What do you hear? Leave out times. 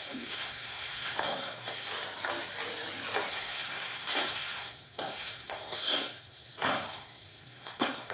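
Syrup of country sugar and ghee bubbling and sizzling in a steel pan as it cooks down to thicken. A metal spoon stirs it, clinking and scraping against the pan several times.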